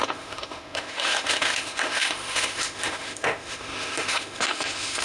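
A paper mailer envelope being handled and opened: quiet, scattered rustles and crinkles with sharp clicks and snips.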